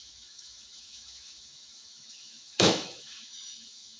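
A single loud knock, a hard impact about three seconds in that dies away quickly, over a faint steady hiss.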